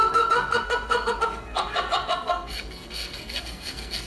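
High-pitched laughter in quick pulses for the first two and a half seconds, then a hand saw cutting back and forth through a small conifer's trunk in rapid rasping strokes.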